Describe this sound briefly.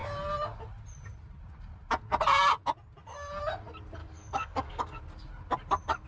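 Backyard chickens clucking and calling while they feed.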